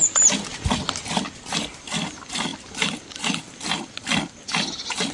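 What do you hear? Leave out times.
A goat being milked by hand.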